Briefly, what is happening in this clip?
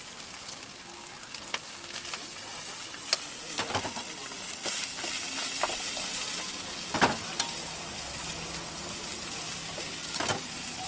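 Leafy greens sizzling in a hot steel wok over a gas burner, with a metal wok ladle scraping and clanking against the wok as they are stirred.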